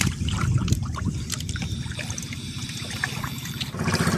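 Water trickling and dripping off a wet fishing net as it is hauled by hand over the side of a small boat, with small splashes and ticks. Near the end a motor engine's steady low running comes in.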